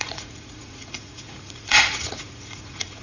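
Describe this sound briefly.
Scattered small clicks, taps and scrapes of hands fitting electrical parts into a thin plywood panel: push-on wire connectors onto a metal push-button switch's terminals and a rubber cap onto a DC jack.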